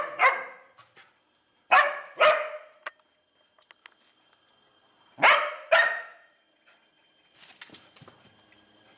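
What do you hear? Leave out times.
Large black dog barking repeatedly at a turtle, in short runs of one to four barks with pauses between.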